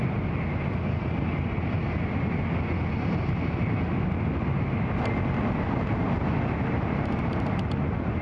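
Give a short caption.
Steady running noise of an N700-series Shinkansen heard from inside a passenger car: an even, low rumble with no change in level, and faint clicks now and then.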